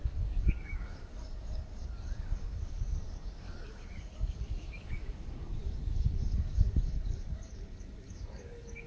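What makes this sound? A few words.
birds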